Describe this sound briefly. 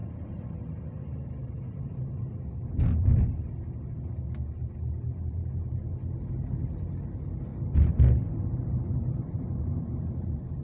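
Steady low rumble of a road vehicle driving along, heard from inside.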